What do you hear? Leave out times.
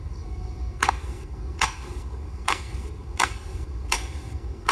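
Sharp knocks of a hand-held stone striking a flat piece of material laid on a boulder, as it is chipped into shape. There are two single knocks early on.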